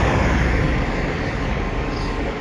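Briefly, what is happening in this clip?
Iveco garbage truck's diesel engine running steadily as the truck creeps forward.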